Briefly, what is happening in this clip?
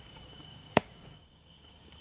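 Machete blade chopping into the spiny husk of a durian to split it open.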